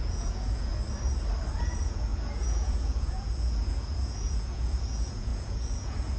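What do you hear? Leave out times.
Insects chirping steadily in a high, pulsing trill.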